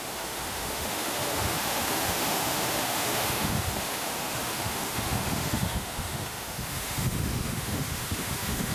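Steady rushing noise, with wind buffeting the microphone in uneven low rumbles.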